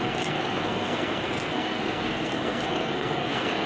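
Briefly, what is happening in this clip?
Plastic cling film crinkling in short bursts as it is wrapped and twisted tight around a roll, over a steady rushing background noise.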